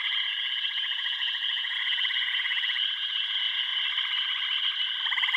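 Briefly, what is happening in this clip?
A dense chorus of many frogs calling together.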